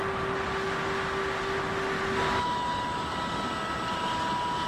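Electric ducted fans of an RC model plane in flight, heard from an onboard camera: a steady fan whine over loud wind rush. About halfway through, the whine shifts to a higher pitch.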